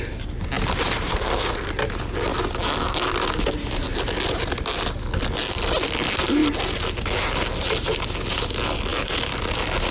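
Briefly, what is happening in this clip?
Padded boxing gloves rubbing, creaking and crinkling against each other and against a plastic 3x3 speedcube as they push its layers round.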